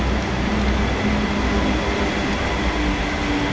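Steady low rumble of outdoor street and crowd background noise, with no distinct event in it. Right at the end a man's voice starts, saying "Benvenuti".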